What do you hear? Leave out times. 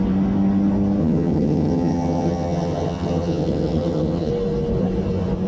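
Motorbike engine running at a steady pitch over a low rumble of road noise.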